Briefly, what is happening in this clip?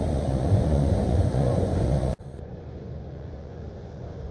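Steady rushing roar of a waterfall pouring into its plunge pool.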